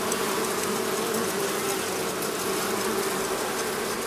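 A mass of honeybees on a comb buzzing in a steady, unbroken hum.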